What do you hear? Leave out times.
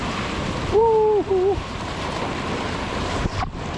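Whitewater rapid rushing and splashing around a kayak, with wind buffeting the microphone.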